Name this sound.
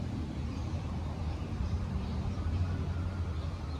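cat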